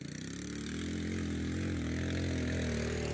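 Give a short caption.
Sport quad's engine revving hard, its pitch rising and falling with throttle and gear changes.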